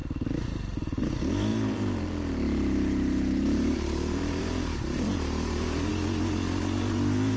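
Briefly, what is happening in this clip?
Beta dirt bike engine under way on a trail ride, its note rising and falling with the throttle, with a few brief drops in between.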